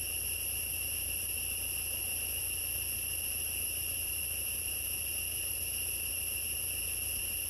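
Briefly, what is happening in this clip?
Forest insects keep up a steady, high-pitched drone on one unchanging tone.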